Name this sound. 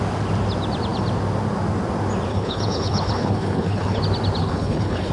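animal call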